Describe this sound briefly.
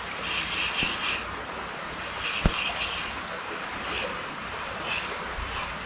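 Insects calling: one steady high-pitched buzz.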